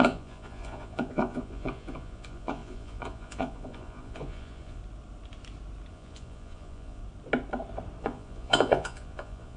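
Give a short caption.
Cordless drill driving a wood screw into a board. It runs in a couple of longer pulls.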